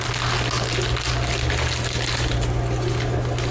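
Clear plastic bag crinkling in irregular crackles as a reverse osmosis membrane cartridge is pulled out of its wrapping, over a steady low hum.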